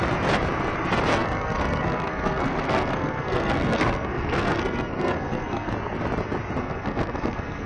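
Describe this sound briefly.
Heavy wind noise battering the microphone of a camera on a moving motorcycle, over road and engine rumble.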